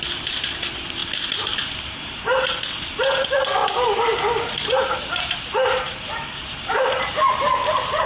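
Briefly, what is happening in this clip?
Belgian Malinois barking in drive at a helper's bite pillow.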